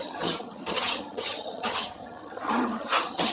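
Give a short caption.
Scraper spreading skim coat across a ceiling.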